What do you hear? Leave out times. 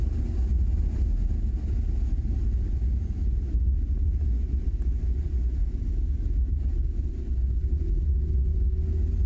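Car driving along at a steady pace: a steady low rumble of engine and road noise, with a faint engine note that rises and falls only a little.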